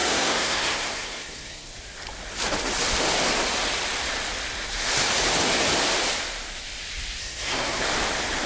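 Sea waves washing onto a beach: a steady rush of surf that swells and falls back every two to three seconds, loudest about five seconds in.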